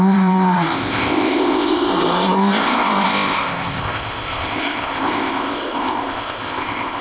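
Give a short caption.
A rally car on a gravel stage comes in, its engine revving up and down through the gears.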